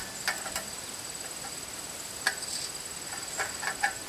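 Scattered light metallic clicks and taps of a stainless steel bolt against aluminium antenna tubing as it is fished through a cross-bolt hole. A steady high-pitched insect drone runs behind.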